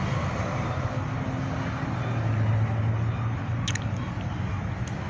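Road traffic: pickups and cars driving past, a steady tyre-and-engine noise with a low engine hum that drops in pitch partway through. One sharp click about three and a half seconds in.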